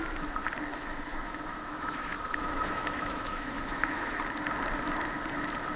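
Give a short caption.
Skis running fast through fresh powder on a downhill run, with wind rushing over the camera microphone in a steady roar. A few faint tones drift slowly in pitch through the rush.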